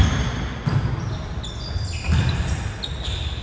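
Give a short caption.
Volleyball rally on a wooden gym floor: dull thuds of the ball being struck and of players' feet.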